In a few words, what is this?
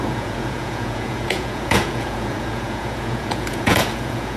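plastic bottle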